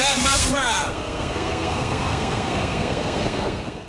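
Motorcycle ridden at speed: a dense rush of wind noise on the microphone over the engine running steadily underneath, fading out near the end.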